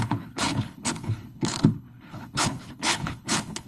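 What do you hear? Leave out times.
Hand ratchet clicking in repeated back-and-forth strokes as it backs out the screws holding the Corvette's wheel-well liner.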